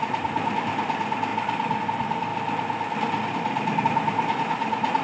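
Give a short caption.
A steady motor-like hum with a constant high whine, unchanging throughout.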